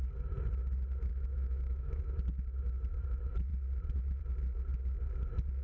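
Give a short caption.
Wind buffeting the microphone of a handlebar-mounted camera on a moving road bike: a steady, loud, low rumble.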